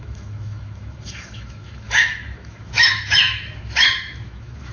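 A dog barking: four sharp, high-pitched barks in quick succession, the middle two close together, with a fainter one just before them.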